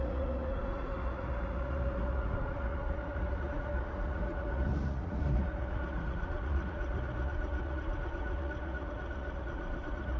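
Dual-motor e-bike riding fast: a steady whine from the drive that rises slowly in pitch as it gains speed, over heavy wind rumble on the handlebar-mounted camera's microphone.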